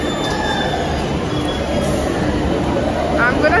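Steady, dense din of an indoor amusement arcade: machine and ride noise with faint steady tones, and a voice coming in near the end.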